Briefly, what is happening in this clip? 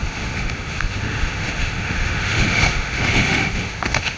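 Airflow buffeting the microphone during paraglider flight: a gusty rush of wind noise, broken by scattered sharp clicks and flaps.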